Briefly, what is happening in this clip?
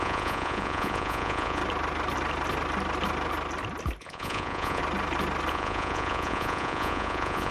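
Steady engine-like running sound of miniature model tractor and road-building machines.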